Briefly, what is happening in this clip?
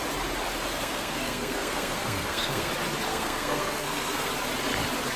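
Hot-spring water pouring steadily from a rock spout into an onsen bath, a continuous rushing splash.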